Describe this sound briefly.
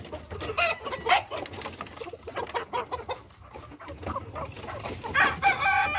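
Chickens clucking.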